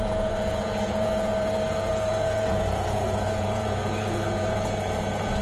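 Motorised caving winch running steadily as it hauls a person up a vertical shaft, a constant electric-motor hum with a steady whine.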